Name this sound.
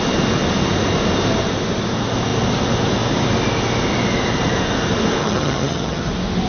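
train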